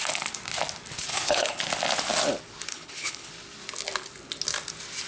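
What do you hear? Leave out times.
Kitchen handling sounds: wooden utensils knocking and scraping against glass bowls.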